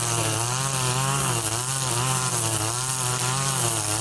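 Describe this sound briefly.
KAAZ URP260AL-TB26 25cc brush cutter engine running at high revs while cutting grass, its pitch wavering up and down as the load changes.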